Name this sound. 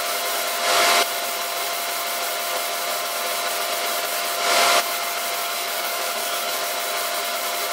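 spray gun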